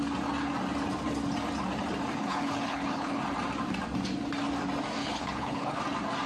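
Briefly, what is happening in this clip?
Electric treadmill running: a steady motor hum over the even whir of the moving belt.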